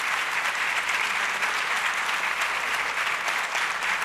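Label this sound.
applause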